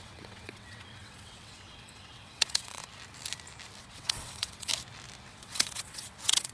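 Scissors snipping and crunching through the joint of a prickly pear cactus paddle: a run of sharp cuts, some in quick pairs, starting about two seconds in, the loudest at the very end.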